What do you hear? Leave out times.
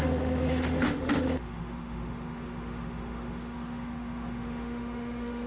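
Bobcat T650 skid steer's diesel engine running under load, with a steady hum, while its hydraulic 15C auger with a rock head drills into rock.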